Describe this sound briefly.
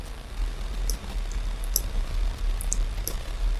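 A few faint, scattered computer mouse clicks over quiet room tone.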